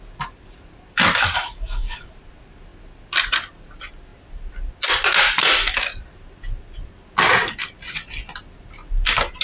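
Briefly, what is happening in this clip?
Clear rigid plastic clamshell packaging being handled and opened.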